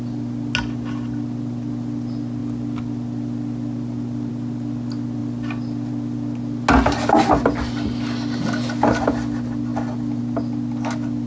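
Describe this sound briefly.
A steady low electrical hum.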